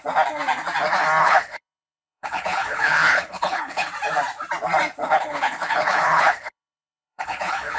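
Domestic geese honking over and over, several birds calling at once in a noisy chorus. The sound cuts out completely twice for about half a second.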